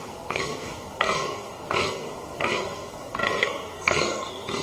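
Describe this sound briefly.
A fallow deer buck giving its rutting groan.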